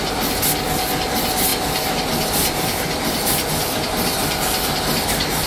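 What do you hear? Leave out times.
Diesel shunting locomotive engines running at idle.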